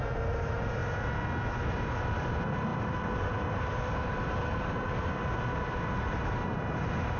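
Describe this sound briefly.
Electric motors and propellers of a small remote-controlled FPV aircraft, heard from its onboard camera: a steady whine whose pitch wavers slightly, over heavy wind rush on the microphone.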